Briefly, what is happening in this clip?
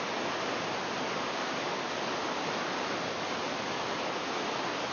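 Spahats Falls and the whitewater creek below it: a steady, loud rush of falling and churning water.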